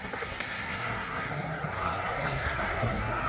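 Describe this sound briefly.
A car or truck passing at highway speed.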